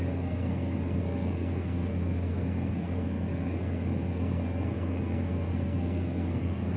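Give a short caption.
Cabin drone of a single-engine turboprop plane in cruise.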